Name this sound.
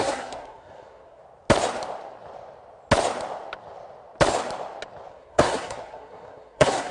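pistol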